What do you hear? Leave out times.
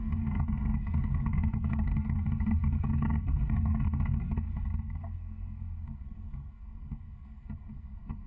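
Car driving on a dirt road, heard from a GoPro mounted on the outside of the car.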